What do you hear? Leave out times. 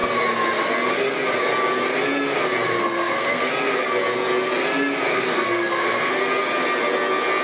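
HOST Liberator dry carpet-cleaning machine running, a steady motor whine that wavers gently in pitch as its brushes are worked through the HOST dry cleaning compound on the carpet.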